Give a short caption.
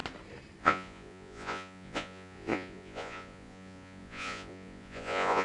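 Plastic spatula scraping thick semolina cake batter out of a plastic mixing bowl: soft, irregular scrapes and taps against the bowl's sides, a few sharper knocks among them.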